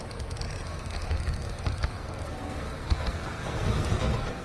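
HO scale model train running on its track: a steady low rumble of wheels and motor, with a few sharp clicks, the loudest about three seconds in.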